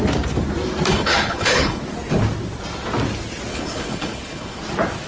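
Footsteps on wooden stairs: a few soft knocks and thuds, the loudest between one and two seconds in and one more near the end.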